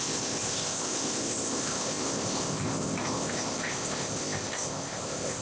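Oil sizzling on hot mini iron plates as they are wiped with an oiled paper towel during seasoning: a steady hiss with a few faint crackles.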